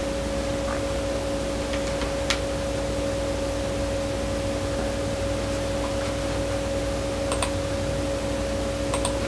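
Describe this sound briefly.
A steady hum at two pitches.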